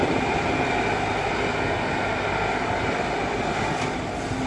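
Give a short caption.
Excavator diesel engine running steadily under working load.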